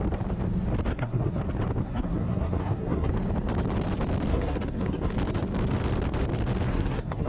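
Wind buffeting the microphone over the steady drone of a twin-turbo big-block Chevy ski boat underway, with water rushing past the hull.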